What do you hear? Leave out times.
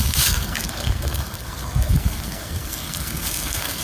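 Fuel poured from a plastic bottle through a funnel into a petrol earth auger's fuel tank: a faint trickle, with a few light clicks.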